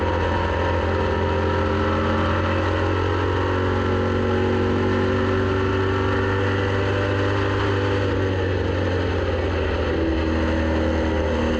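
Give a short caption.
Race car engine running hard and continuously.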